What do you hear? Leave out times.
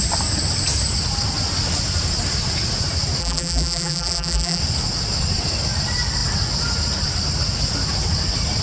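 Steady, high-pitched drone of forest insects.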